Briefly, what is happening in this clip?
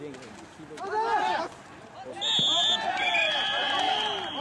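Voices shouting at a football game.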